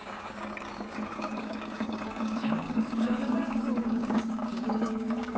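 Liquid poured from a tilted aluminium pot into a plastic strainer, a steady splashing stream that grows louder from about one and a half seconds in.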